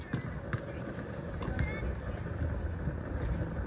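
Outdoor urban park ambience: people talking in the background over a low steady rumble, with a few short sharp knocks.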